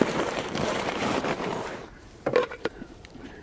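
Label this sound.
plastic bag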